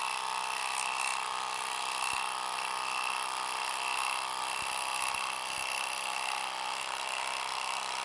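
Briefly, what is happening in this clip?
Milwaukee M12 FUEL (M12 FID) cordless impact driver hammering steadily without letup as it drives a long 10 mm screw, 15 cm long, by socket into a hardwood block. The tool is under heavy sustained load, run again and again to drain its 2.0 Ah battery.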